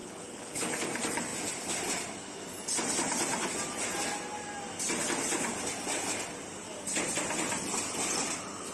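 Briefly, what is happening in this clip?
Automatic corrugated box partition assembly machine running.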